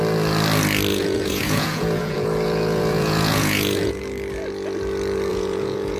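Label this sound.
motorcycle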